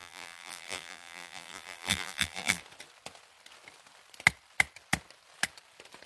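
A wooden baton knocking the back of a knife to split small sticks of firewood for a tiny wood-burning camp stove: three sharp knocks in quick succession a little under two seconds in, then four more about two seconds later. Rain patters lightly on a plastic tarp underneath.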